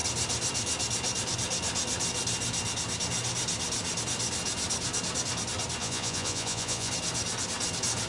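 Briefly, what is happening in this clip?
Applicator pad rubbed quickly back and forth over a bare wood board, working in leather dye straight from the bottle.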